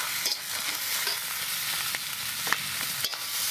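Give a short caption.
Oil sizzling as chicken pieces and vegetables are stir-fried in a wok, with a metal spatula scraping and clattering against the pan.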